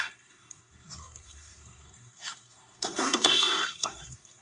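Spoon stirring thick brinjal curry in a pan: a brief scrape at the start, then a louder burst of scraping and stirring about three seconds in that lasts about a second.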